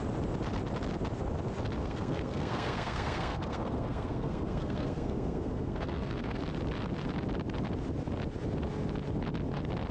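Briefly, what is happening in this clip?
Heavy wind noise buffeting the microphone of a moving Kawasaki Ninja ZX-10R sport bike, with the bike's inline-four engine and road noise running steadily underneath.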